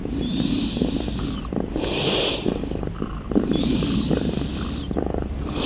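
Domestic cat purring on a lap, its purr swelling and easing with each breath about every second and a half.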